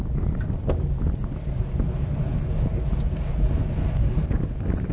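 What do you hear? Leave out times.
Wind buffeting the microphone of a camera on a racing bicycle moving at speed in a pack, a steady, loud, low rushing.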